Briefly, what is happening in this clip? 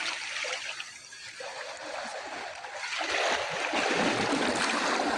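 Small sea waves washing and splashing against shoreline rocks, swelling and easing.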